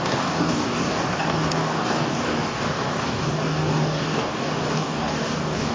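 Roco HO-scale model class 50 steam locomotive running along the track, its electric motor and wheels on the rails making a steady running noise. A low hum fades in and out.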